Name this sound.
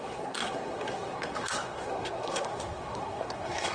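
pouring corn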